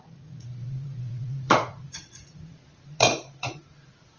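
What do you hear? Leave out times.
Glass knocking and clinking on glass as a glass bowl is set down and pressed into place on a glass cake plate.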